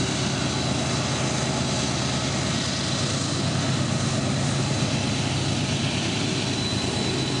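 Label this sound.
diesel locomotive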